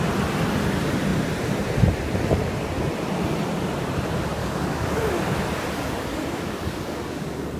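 Ocean surf breaking and washing up the beach: a steady rushing with no pause, mixed with some wind on the microphone.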